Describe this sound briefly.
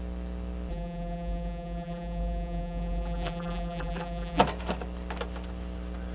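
Small clicks and taps of meter test probes on a receiver's circuit board.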